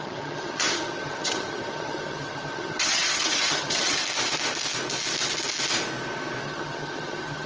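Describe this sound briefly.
Stick welding arc from a Forney Easy Weld 100 ST at 90 amps with a 1/8-inch 7014 rod, laying a tack weld.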